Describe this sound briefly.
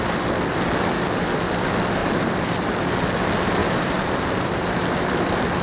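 Electric motor and propeller of an HK Skipper RC flying boat running steadily in flight, with a low, even hum under a rushing of air, heard from a camera on the plane itself.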